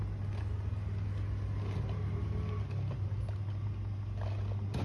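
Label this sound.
motor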